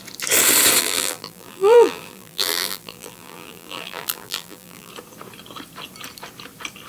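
A person slurping spicy instant ramen noodles in soup, one long loud slurp and shorter ones around it, with a brief rising-and-falling hummed 'mm' between them. This gives way to soft mouth-chewing with many small wet clicks.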